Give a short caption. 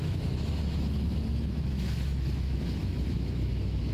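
Pressure washer's 459 cc SUA 460 engine running steadily under load, with a hiss of water spray over its drone.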